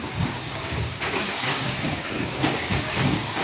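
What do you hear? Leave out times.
Electric 2WD short course RC trucks racing on an indoor carpet track: a steady whir of motors and tyres, broken by several sharp knocks as trucks land and strike the track.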